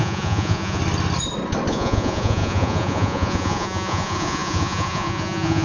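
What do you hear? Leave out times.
Scag Tiger Cat zero-turn mower's engine running steadily at a loud level, a deep hum under a broad rushing noise.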